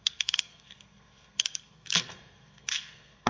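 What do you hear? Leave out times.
Hand crimping tool clicking and snapping in irregular bursts as it is worked onto a yellow ring terminal for a replacement ground cable.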